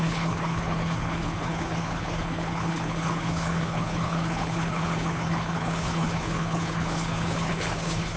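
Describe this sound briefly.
School bus's rear-mounted diesel engine idling with a steady hum, heard from inside the passenger cabin.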